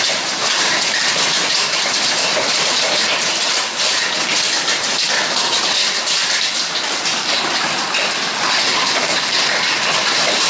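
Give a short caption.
Hailstorm with rain: a dense, steady clatter of hailstones pelting down on concrete and the ground around.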